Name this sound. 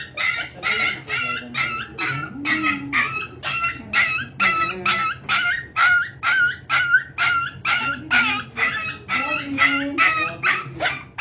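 puppy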